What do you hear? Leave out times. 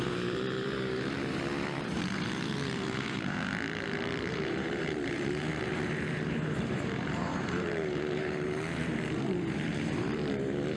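Several 230 cc motocross bikes racing past, their engines revving up and down over and over as the riders work the throttle through the track.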